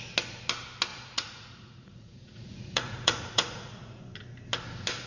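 Hammer tapping a socket used as a driver to seat a bearing: sharp metallic taps with a short ring, about three a second, in three runs of five, three and three with brief pauses between.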